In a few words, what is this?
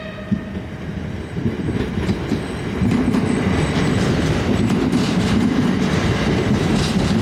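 electric train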